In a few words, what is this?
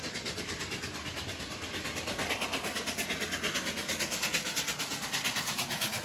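steam locomotive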